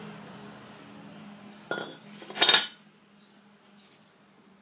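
Honda Civic EG front brake rotor being slid off its hub and handled: two metallic clanks about two seconds in, the second louder and ringing.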